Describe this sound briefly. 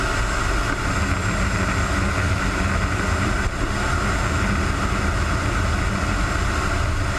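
The onboard jet engine of a radio-controlled Aermacchi MB-339 model in flight, heard from inside the model's cockpit: a steady rush of engine and airflow with a high whine.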